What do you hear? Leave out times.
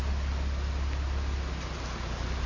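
Jeep Wrangler engine running at crawling speed on a dirt track, a steady low hum.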